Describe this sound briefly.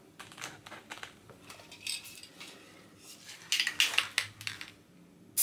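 Spray-paint can shaken so its mixing ball clacks in quick runs, alternating with short hisses of paint spraying.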